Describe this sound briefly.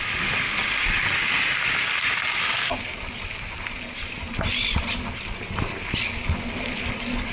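Mountain bike ridden over a rough dirt trail.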